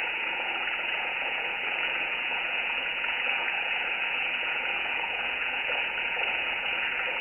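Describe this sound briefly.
Tap water running in a thin steady stream and splashing into a sink basin.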